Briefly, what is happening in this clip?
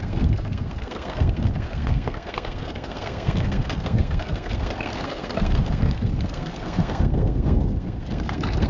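Strong wind buffeting the microphone: a heavy, gusting rumble that rises and falls throughout.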